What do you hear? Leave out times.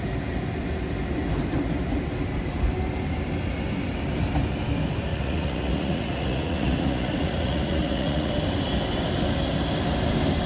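Shibayama Railway 3500-series electric train running through a tunnel: a dense rumble of wheels on rail.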